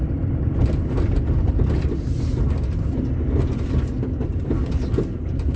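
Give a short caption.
Truck engine droning steadily inside the cab as it crawls along a rough dirt road, with frequent sharp rattles and knocks from the bouncing cab.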